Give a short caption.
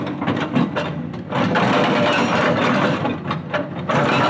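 Hydraulic breaker on a tracked excavator hammering boulders.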